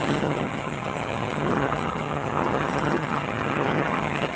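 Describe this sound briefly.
Passenger train coaches passing at speed at close range.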